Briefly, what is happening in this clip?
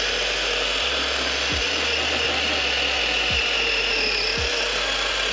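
DeWalt DCCS620 20-volt cordless chainsaw with a 12-inch bar, on a 2 Ah battery, cutting steadily through a railroad tie. A continuous electric motor whine runs with the chain rasping through the wood, its pitch dipping slightly and recovering as the load changes.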